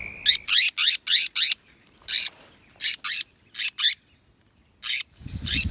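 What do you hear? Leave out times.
Swift parrots calling.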